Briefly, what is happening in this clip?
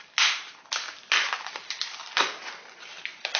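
Clear plastic film on a supermarket meat tray crinkling and crackling in irregular rustles as it is pulled open by hand.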